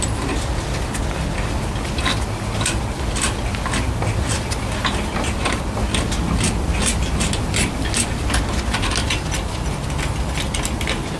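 Ratchet wrench and socket clicking in irregular runs as bolts are turned, with a few louder metal taps.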